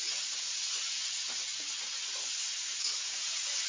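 Potato and brinjal pieces in masala sizzling in oil in a metal kadhai as they are stirred and fried, a steady frying hiss with a light click of the spatula about three seconds in.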